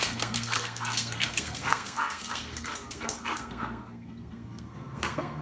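A dog's claws clicking and scrabbling rapidly on a tile floor as it chases a laser dot, dense for about four seconds and then sparser, with a few short whimpers and barks.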